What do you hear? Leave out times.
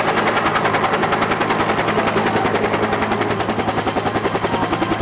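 A Bell UH-1 Huey-type military helicopter runs on the ground with its two-bladed main rotor turning fast, giving a loud, steady, rhythmic blade beat over the turbine's hum.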